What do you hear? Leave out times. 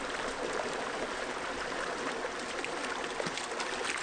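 Water of a small mountain stream running and trickling over rocks.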